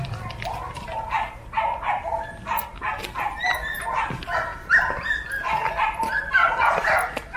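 A pack of Australian Shepherds whining and yipping in many short pitched calls, with a few barks, as they crowd around and sniff a newly introduced dog. The calls grow loudest about five and seven seconds in.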